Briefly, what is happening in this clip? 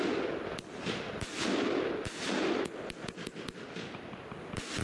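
Skypaint "Blue Emotion" firework battery firing a long run of shots.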